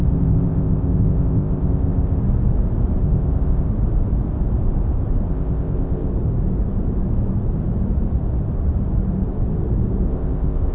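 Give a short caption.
A steady, deep rumbling noise with no distinct events in it.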